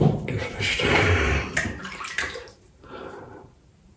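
Water running and splashing at a bathroom basin during a wet shave, dying away about three seconds in.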